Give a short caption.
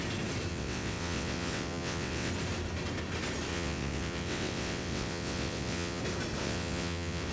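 Empty open-top rock hopper cars of a freight train rolling steadily past, wheels clacking over the railroad diamond crossings over a constant loud rumble.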